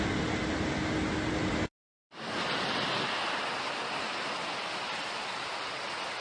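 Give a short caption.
Muddy floodwater rushing through streets and channels: a loud, steady rush of water.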